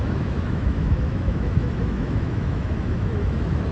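The American Falls at Niagara: a steady rushing noise of falling water, heaviest in the low end.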